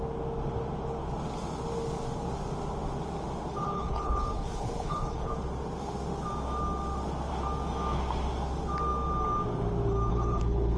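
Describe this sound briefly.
New Holland L230 skid steer's diesel engine running steadily under work.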